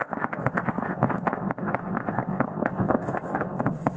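Small audience applauding: a dense, irregular patter of claps with a steady low hum underneath.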